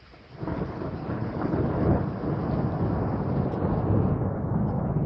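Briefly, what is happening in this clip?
Rain falling.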